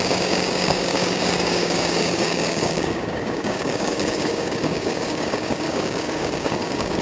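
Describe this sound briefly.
Motorcycle engine running at cruising speed over wind and road noise.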